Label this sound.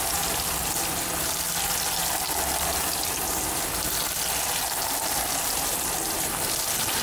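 washing machine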